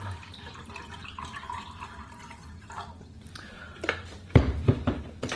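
Water poured from a jug into a steel camping cup, pouring for about three seconds; then a few sharp knocks from about three and a half seconds in.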